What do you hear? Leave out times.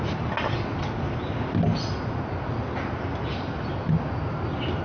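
Small clicks and scrapes of a screwdriver working the main jet out of a small-engine Mikuni carburetor.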